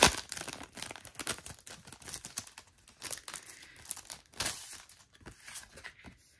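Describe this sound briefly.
Paper mail packaging rustling, crinkling and tearing as an envelope is opened and its contents handled by hand.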